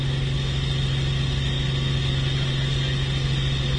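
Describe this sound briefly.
Helicopter engine and rotor drone heard inside the cabin in flight, a steady low hum.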